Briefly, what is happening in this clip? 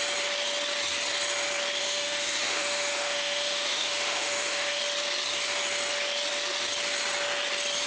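Angle grinder with a disc grinding concrete while a shop vac draws air through the grinder's dust shroud: a steady whine with one constant tone.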